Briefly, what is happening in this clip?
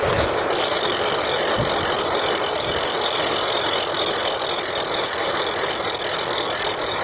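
Bicycle freewheel hub ticking steadily as the bike coasts without pedalling.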